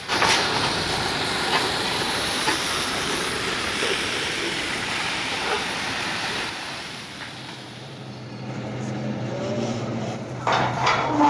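Gas cutting torch hissing steadily as its flame cuts through thick steel plate, the hiss fading about seven and a half seconds in. Near the end come a few sharp metal knocks.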